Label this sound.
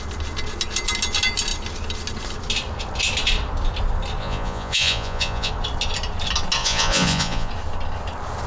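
metal chain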